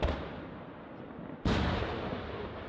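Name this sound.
fireworks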